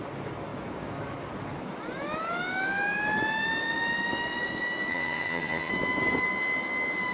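A deep horn note trails off at the start. About one and a half seconds in, a siren winds up, rising in pitch, then holds a steady wail that sags slightly in pitch near the end.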